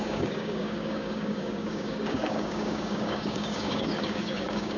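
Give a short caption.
Vehicle engine idling with a steady low hum.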